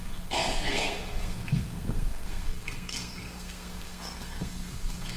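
Small communion cups clinking and knocking as a congregation sets them down after drinking, with scattered rustling.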